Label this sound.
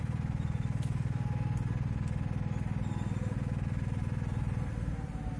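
engine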